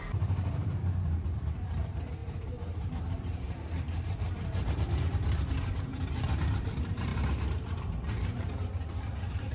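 A vehicle engine running, coming in suddenly just after the start, its low sound rising and falling in loudness.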